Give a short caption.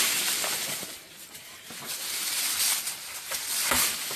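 Rustling of sweet potato vines and leaves as they are pulled and handled, in two spells.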